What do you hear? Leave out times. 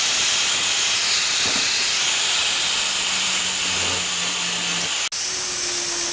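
Angle grinder grinding a steel angle bar.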